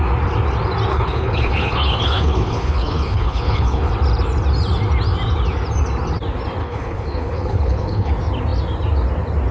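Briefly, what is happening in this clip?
Outdoor garden ambience: small birds chirping and singing now and then over a steady low rumble.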